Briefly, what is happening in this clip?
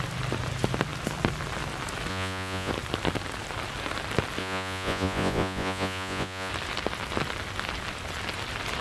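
Steady rain falling and pattering on surfaces.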